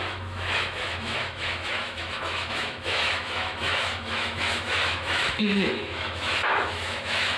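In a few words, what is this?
scrub brush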